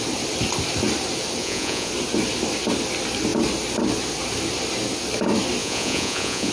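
Fried potato slices being laid by hand into a glass baking dish of creamy sauce: a few scattered light knocks and handling sounds, the loudest about five and a half seconds in.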